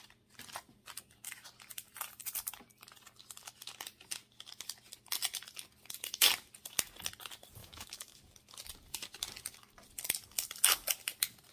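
Foil Pokémon card booster pack being handled and torn open: crinkling and irregular crackles, loudest midway and again about three-quarters through.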